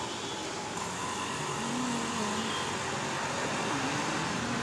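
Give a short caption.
Steady street traffic noise from passing motor vehicles. Engine tones rise and fall in pitch now and then over a continuous roar.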